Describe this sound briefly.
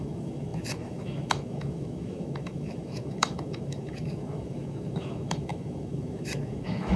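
Button presses on a Mitsubishi Electric wired air-conditioner remote controller: a series of short, irregularly spaced clicks as the menu is stepped through.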